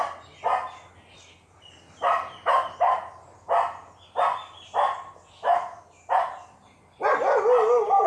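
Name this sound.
dog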